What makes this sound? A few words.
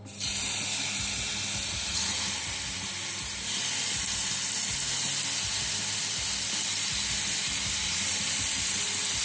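frying food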